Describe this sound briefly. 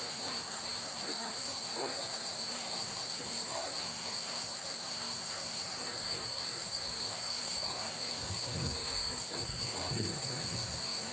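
Field insects chirring.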